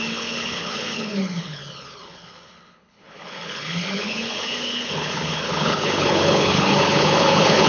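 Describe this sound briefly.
Benchtop drill press running, its bit boring into plywood with a steady cutting noise.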